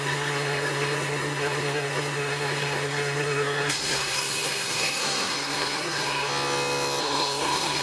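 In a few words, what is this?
table saw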